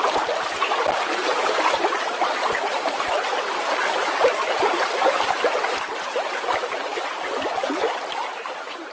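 Running water, a steady bubbling and trickling like a stream, fading out near the end.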